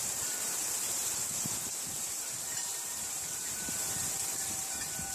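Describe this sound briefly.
Steady rain of a downpour hissing down, with now and then a few faint ringing tones from a metal tube wind chime.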